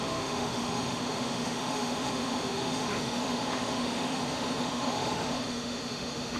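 Drill press running steadily as a mill, its small cutter climb milling the foot of a maple and ebony banjo bridge on the final pass.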